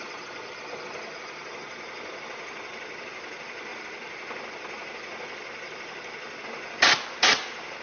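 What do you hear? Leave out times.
Bridgeport milling machine running steadily as a half-inch two-flute end mill cuts a keyway along a shaft under table feed.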